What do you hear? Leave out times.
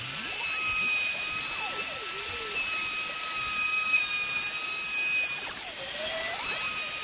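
Bosch Colt trim router running with a steady high whine as a small roundover bit rounds over the edges of a walnut piece.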